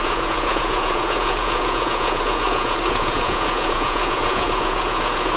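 Atlas metal lathe running at a steady speed, its spindle turning a drive plate with a cast aluminum engine frame clamped in angle clamps, an out-of-balance setup. The sound is a steady mechanical running sound that does not change.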